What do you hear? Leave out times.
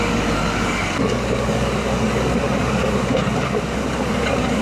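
Backhoe loader's diesel engine running while it clears mud from a flooded road, with occasional knocks and scrapes.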